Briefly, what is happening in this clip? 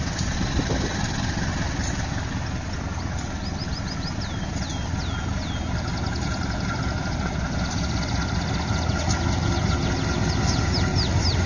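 A CC 201 diesel-electric locomotive's engine running as the train pulls out and approaches.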